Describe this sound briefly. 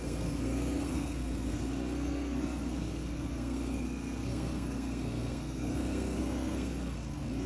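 Viar ATV (quad bike) engine running under way.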